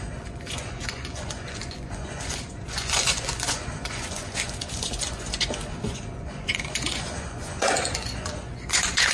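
Tape being peeled and torn off the cap of a spray paint can, crackling and rasping in short bursts, with a sharp click a little past seven seconds in and a burst of rasping near the end.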